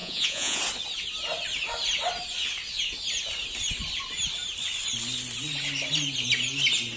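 A flock of chickens clucking and chirping: a dense, continuous chorus of short high calls.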